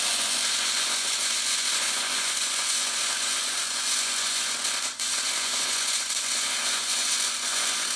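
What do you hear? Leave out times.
Electric welding arc crackling and sizzling as a steel bracket is welded onto a truck frame rail.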